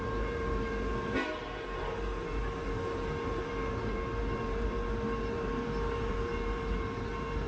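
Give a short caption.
Train horn sounding one long, steady chord over a low rumble.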